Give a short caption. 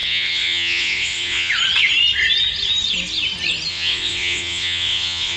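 Many small birds chirping at once, a dense, unbroken stream of short high chirps, with a faint steady hum underneath.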